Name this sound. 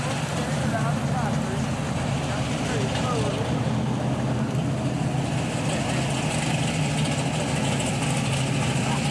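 car engine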